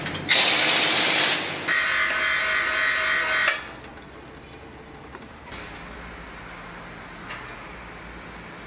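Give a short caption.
Construction machinery.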